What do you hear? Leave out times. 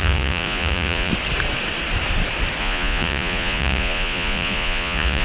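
Steady rush of water flowing in a narrow irrigation channel, with wind buffeting the microphone in irregular low gusts.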